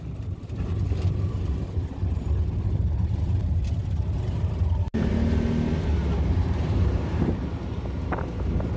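Three-wheeled auto rickshaw's small engine running as it drives, with road noise, heard from inside the open passenger cabin: a steady low drone that breaks off briefly a little past halfway.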